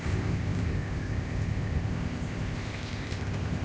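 Steady low rumbling noise with no distinct strikes standing out.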